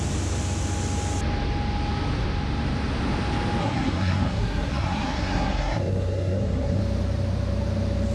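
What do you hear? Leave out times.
Tour boat's engines running at speed, a steady low drone with a whine, over water rushing in the wake.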